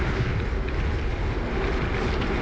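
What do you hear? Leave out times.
Steady wind rush over the microphone of a gravel bike rider moving along, with a faint steady hum underneath.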